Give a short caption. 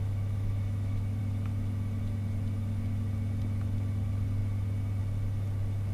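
A steady low hum, with a few faint clicks scattered through it.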